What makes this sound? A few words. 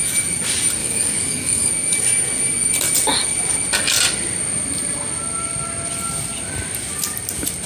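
insect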